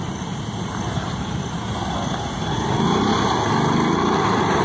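Honda Shine 125 cc single-cylinder motorcycle engine running with its stock air filter fitted as the bike rides up, getting louder over the last two seconds.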